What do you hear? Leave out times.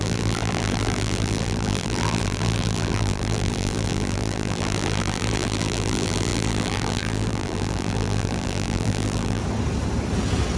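Fire hose stream spraying with a steady hiss onto the smoking rear hopper of a burning garbage truck, over the continuous low rumble of a heavy engine running.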